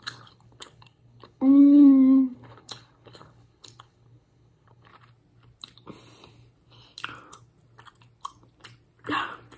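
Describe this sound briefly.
Close-up mouth sounds of someone chewing a piece of Sri Lankan muscat, a dense, chewy sweet: many small clicks.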